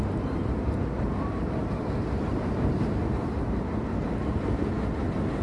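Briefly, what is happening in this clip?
A boat under way on open sea: wind buffeting the microphone and water rushing past the hull, over the steady low drone of the boat's motor. A few brief higher hisses stand out.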